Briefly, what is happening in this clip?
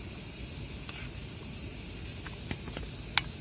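Metal spoon stirring food in a steel camping pot.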